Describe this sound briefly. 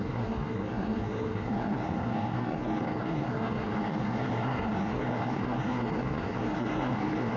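Keikyu 600 series electric train running into the station, wheels and motors rumbling steadily as its cars pass.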